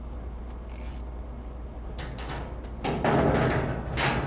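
A 3/16-inch ratchet tightening the ground screw of a washer lid switch into the sheet-metal cabinet: a few short ratcheting strokes, coming mostly in the last second and a half.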